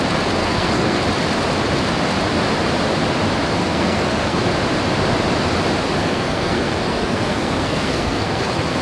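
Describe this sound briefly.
Steady noise of breaking ocean surf, with wind on the microphone mixed in.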